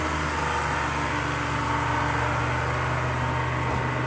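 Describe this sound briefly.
Gradall excavator's engine running steadily while the machine works its telescoping boom and swings.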